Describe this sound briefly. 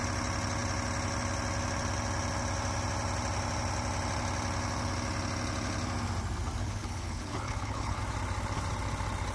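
2012 Mack MP7 10.8-litre inline-six turbo-diesel engine running.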